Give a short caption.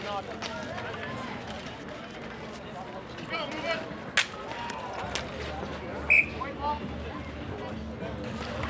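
Indistinct chatter of players and onlookers at an outdoor ball hockey game, with sharp clacks of hockey sticks and ball on asphalt.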